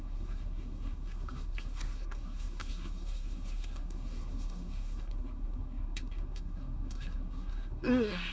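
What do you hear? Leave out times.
Chewing a mouthful of breaded chicken nuggets, with wet mouth smacks and clicks throughout.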